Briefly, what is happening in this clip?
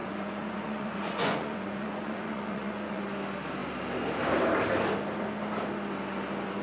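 Hand tools knocking and clinking, metal on metal, against the front steering knuckle and hub of a 2001 Dodge Dakota as it is taken apart. A few sharp knocks come at intervals over a steady low machine hum.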